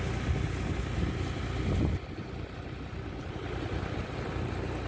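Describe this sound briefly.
An engine running steadily at constant speed.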